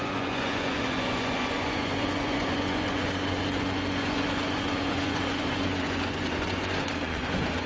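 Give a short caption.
Kitfox light aircraft's engine and propeller running at low power while taxiing, heard inside the cockpit: a steady drone whose pitch shifts slightly a few times.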